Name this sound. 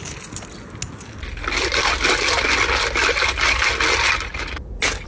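drinking straw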